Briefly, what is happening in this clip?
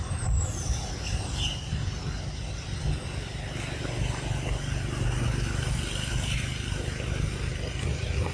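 Outdoor forest ambience: a steady low rumble with faint high chirps, and a few sharp taps scattered through it.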